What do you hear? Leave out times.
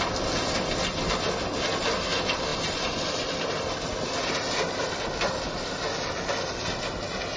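Shaktimaan 3737 sugarcane harvester's diesel engine and cutting and elevator machinery running steadily under load as it harvests cane. The drone eases a little as the machine draws away.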